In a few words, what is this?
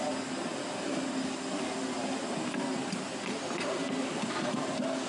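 knife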